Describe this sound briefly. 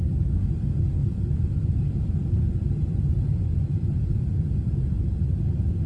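Cabin noise inside a Boeing 777-300ER airliner: a steady low rumble of its GE90 engines and the airflow, unbroken throughout.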